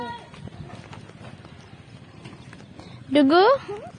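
A young child's short, high-pitched call rising in pitch near the end, after a voice trails off at the start and a stretch of faint background noise.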